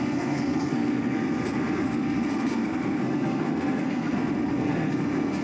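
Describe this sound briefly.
Forge-shop machinery running steadily: a loud, even drone with a faint hum on top, broken by a few light metallic clicks and clinks from rods being handled.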